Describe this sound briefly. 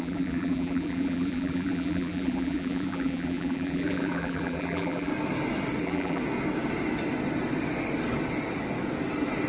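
Steady roar of a commercial wok range's high-heat gas burner.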